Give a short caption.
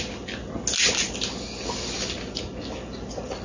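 A cooked crab's shell being pulled apart and the crab fat sucked out: a few short cracks and wet squishing eating sounds.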